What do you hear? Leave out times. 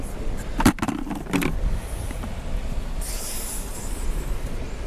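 Wind buffeting the microphone on an open rocky shore: a loud, fluttering low rumble.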